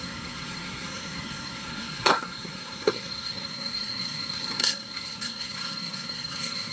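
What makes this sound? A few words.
insects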